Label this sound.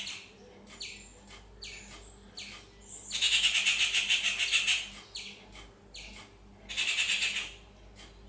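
treepie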